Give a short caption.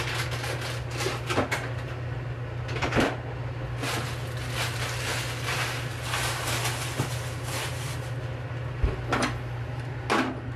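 Kitchen work sounds: irregular clicks and knocks of utensils and dishes being handled.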